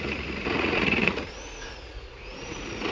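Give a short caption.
Skil 7.5-amp variable-speed corded reciprocating saw, fitted with a Milwaukee nail-embedded wood-cutting blade, cutting a pallet apart between its boards and through the nails.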